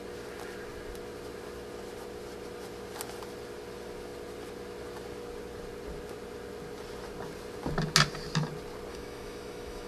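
Steady low hum in the sewing room, with a short cluster of rustling knocks about seven and a half seconds in as the fabric-covered rope lid and bowl are handled.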